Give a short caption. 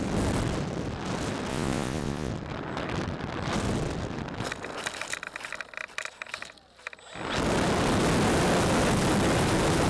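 Radio-controlled PT-17 Stearman model biplane in flight: its motor and propeller run steadily, with wind rushing over the onboard camera.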